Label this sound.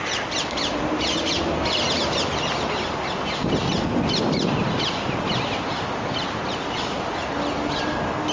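bird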